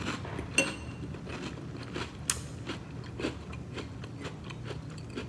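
A person chewing a mouthful of Cap'n Crunch Cinnamon Bolts cereal: faint, irregular crunches, with a brief ringing click about half a second in and a sharper crunch near two and a half seconds in.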